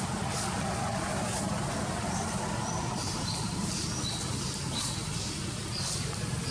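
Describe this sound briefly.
Steady low rumble of vehicle traffic.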